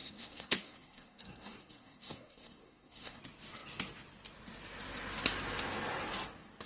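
Hands handling VCD discs and their cardboard sleeves on a wooden desk: scattered light clicks and taps, with soft rustling of the covers.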